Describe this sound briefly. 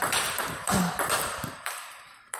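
Table tennis rally, close-to-the-table topspins: the ball clicks off the rackets and bounces on the table in quick succession. The runs of hits stop several times for short breaks.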